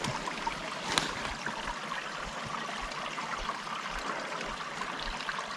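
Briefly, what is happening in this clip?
A small trickle of water running steadily into a lake, as a light, even splashing hiss.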